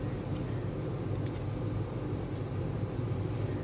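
Steady low background hum with a faint even hiss, without distinct clicks or ticking.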